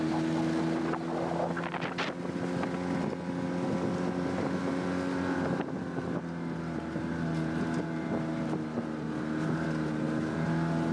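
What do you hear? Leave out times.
Ski-Doo snowmobile engine running steadily as it climbs a snowy slope, heard from the seat, its pitch wavering slightly as the throttle changes.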